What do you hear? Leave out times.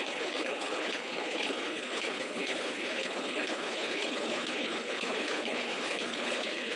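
Model railway train running along the track with a steady rolling rush of its wheels.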